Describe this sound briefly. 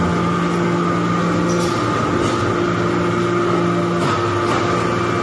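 Hydraulic metal-chip briquetting press running.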